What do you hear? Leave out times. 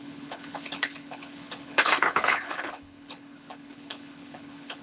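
Metallic clicks and knocks of hand work at a small CNC milling machine's spindle during a cutter change, over a steady hum.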